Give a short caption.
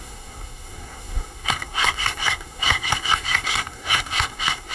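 Airsoft rifle fired in quick single shots from close by.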